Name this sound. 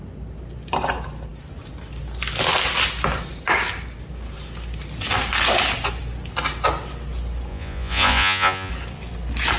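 tap, knife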